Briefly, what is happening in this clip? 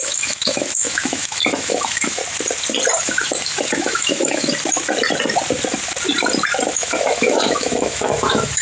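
Steady rain falling on foliage and puddles, mixed with footsteps splashing and sloshing through shallow water on a flooded grass path.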